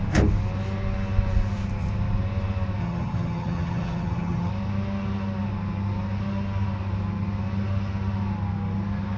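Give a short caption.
Small boat motor running steadily at trolling speed.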